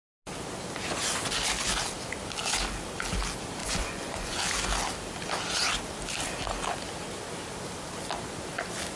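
Silicone spatula stirring and scraping thick castella batter in a glass bowl. Soft wet swishes come about once or twice a second, starting about half a second in, then a few sharp clicks, the loudest near the end.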